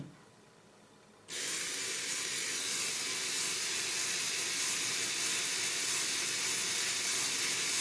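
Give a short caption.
A click.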